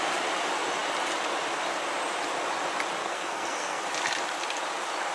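Steady noise of a Class 150 diesel multiple unit running slowly past the level crossing, with a few faint clicks about two thirds of the way through.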